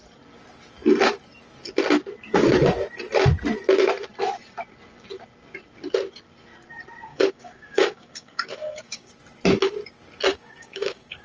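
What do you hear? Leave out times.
A person chewing crispy pata (deep-fried pork leg) with rice.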